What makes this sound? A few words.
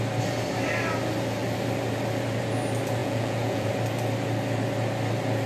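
cat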